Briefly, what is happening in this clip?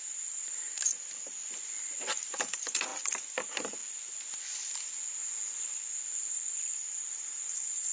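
Steady high-pitched insect drone of crickets or cicadas over a marsh, with scattered sharp clicks and knocks.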